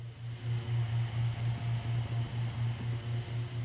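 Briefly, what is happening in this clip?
Stand-up tanning booth running with all its UV lamp banks lit and working.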